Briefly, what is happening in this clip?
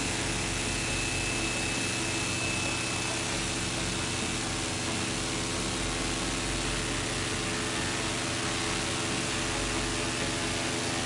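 Tandem paramotor's engine and propeller running steadily at high power.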